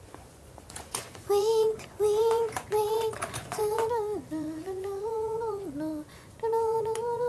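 A young woman humming a tune to herself: a run of short held notes that steps down and back up, with a brief break near the end. A few light clicks come just before the humming begins.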